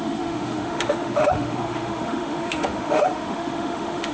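Z-axis stepper motor of a CNC X2 mini mill jogging the head in small increments: a brief rising whir about every second and a half, three times, each about half a second after a light click, over a steady low hum. It is a backlash test, stepping the Z axis with 16 thousandths of backlash compensation set.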